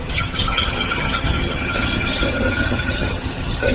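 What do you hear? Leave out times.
Thick coconut milk pouring from a steel bowl into a glass bottle, trickling and gurgling in two spells with a short break between, with a faint ring that rises slowly in pitch as the bottle fills.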